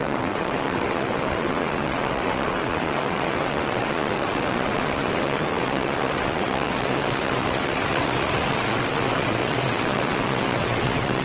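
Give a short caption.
Ocean surf: waves breaking and washing onto the shore in a steady, continuous rush.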